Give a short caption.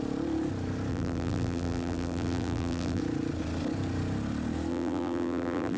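Dirt bike engine running steadily, its pitch rising and falling with the throttle, with occasional knocks and rattles.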